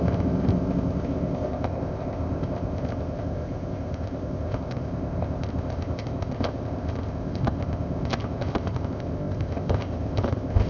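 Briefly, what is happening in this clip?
A 2002 MCI D4000 coach's Detroit Diesel Series 60 engine drives the bus, heard from the rear of the passenger cabin as a steady low drone.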